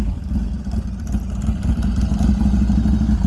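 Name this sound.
motorcycle engine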